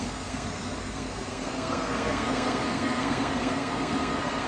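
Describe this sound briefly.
Automatic tunnel car wash running: a steady rush of water spraying and machinery working.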